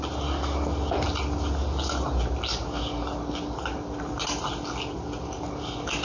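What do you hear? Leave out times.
A person chewing a mouthful of grilled turkey wrap close to the microphone, with soft wet mouth clicks scattered throughout.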